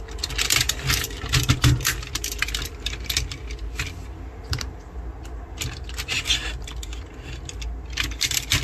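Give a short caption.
Plastic parts of a Tobot transforming robot toy clicking and snapping irregularly as they are folded, turned and locked into place by hand.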